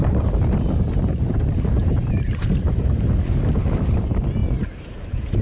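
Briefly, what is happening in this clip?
Wind buffeting the microphone on a small boat at sea: a steady low rumble.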